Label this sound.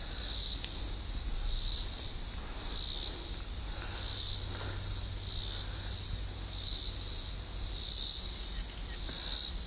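insects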